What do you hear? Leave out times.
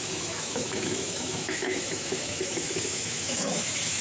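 Leafy greens (shak) sizzling as they stir-fry in a pan, with a metal spatula scraping and tapping against the pan.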